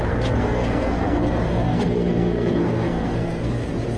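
A steady low mechanical hum, with a couple of faint clicks.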